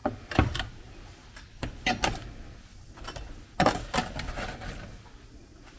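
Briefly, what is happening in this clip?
Metal spatula scraping baked sugar cookies off a silicone baking mat and setting them down on a wooden board: scattered short scrapes and soft knocks.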